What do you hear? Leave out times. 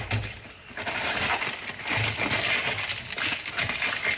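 Groceries being unpacked from a canvas shopping bag: irregular rustling and crinkling of the bag and packaging, with scattered knocks and thuds as cartons and other items are set down on the counter.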